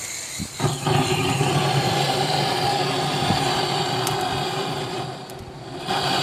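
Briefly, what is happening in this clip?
A small motor running steadily at one pitch with a hiss of air.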